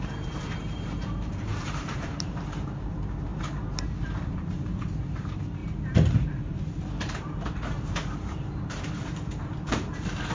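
Steady low room hum with scattered faint clicks and taps, and a short low dip-and-rise sound near the end.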